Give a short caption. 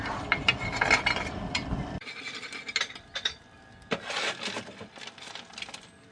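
Steady hum of an electric draught fan on a miniature steam locomotive's chimney drawing up the fire while it is lit, with repeated metallic clinks and clicks at the firebox.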